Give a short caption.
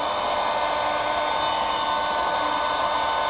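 Handheld electric heat gun running steadily: a rush of blown air with a motor whine. It is heating vinyl wrap film at a wheel arch to soften it so it can be stretched around the curve.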